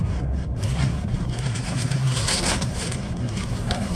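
Plastic packaging rustling and crinkling as a strip of sachets is handled and pulled from a plastic bag, loudest about two and a half seconds in, over a steady low hum.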